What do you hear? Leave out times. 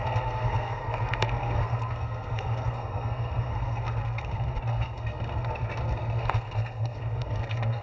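Steady low wind rumble and rolling road noise of a bicycle ride, picked up by a handlebar-mounted GoPro Hero 4 in its housing, with occasional sharp clicks and knocks from bumps in the path.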